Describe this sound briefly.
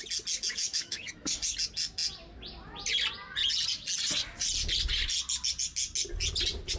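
A flock of budgerigars chattering and warbling in rapid high chirps, in bursts with short lulls between them.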